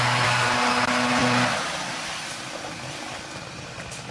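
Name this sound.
small engine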